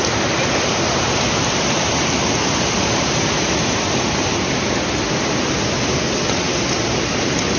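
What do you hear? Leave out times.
Rushing water of a shallow stream pouring over rocks: a loud, steady hiss that does not change.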